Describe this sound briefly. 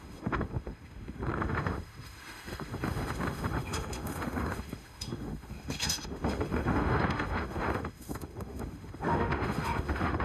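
Wind buffeting the microphone in gusts, with water splashing as a person drops off a boat's stern into shallow water and wades away with the anchor line.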